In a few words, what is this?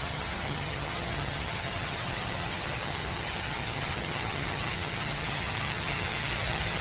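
ambient noise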